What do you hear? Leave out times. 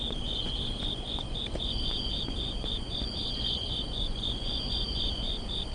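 Crickets chirping steadily, an even pulsing trill.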